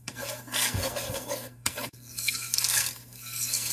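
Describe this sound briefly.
Dried anchovies stir-fried in a honeycomb stainless-steel frying pan with a spatula: a rapid run of scraping and rattling strokes against the pan, broken by sharp knocks that make the metal ring.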